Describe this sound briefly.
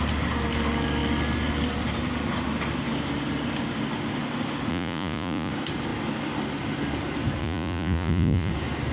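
Caterpillar 140M motor grader's diesel engine running under load while it grades a gravel road, with a few sharp knocks of stones.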